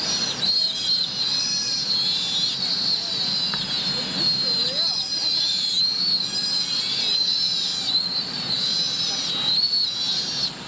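Sea otter pup squealing: a long run of high-pitched calls, each rising and falling in pitch, with faint voices underneath.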